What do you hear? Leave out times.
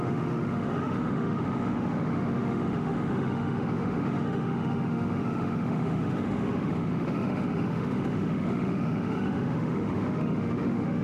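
Cabin noise of a Ford Tri-Motor in flight: the loud, steady drone of its three radial engines and propellers.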